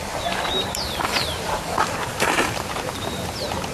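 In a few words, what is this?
bird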